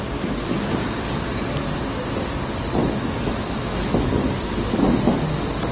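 Steady low background noise of a room full of people, with a few soft knocks about three, four and five seconds in.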